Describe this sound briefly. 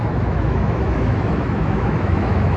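City street traffic: cars driving past.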